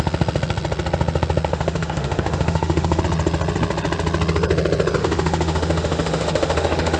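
Robinson R66 turbine helicopter flying low overhead: a loud, fast, steady chop from the rotor blades over a steady low drone. The pitch rises and falls briefly about halfway through.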